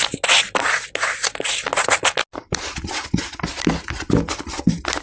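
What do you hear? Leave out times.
Kinetic sand crunching and crackling close to the microphone as it is cut and pressed.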